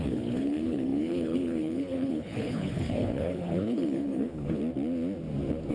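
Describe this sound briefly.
A KTM MX2 motocross bike's engine, heard close up from the rider's helmet, racing flat out, its pitch climbing and falling again and again with the throttle.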